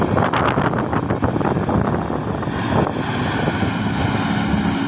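Diesel engine of a Daewoo intercity bus passing close by, a steady engine drone.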